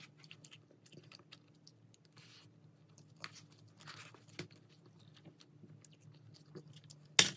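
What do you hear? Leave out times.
Close-up eating sounds: chewing.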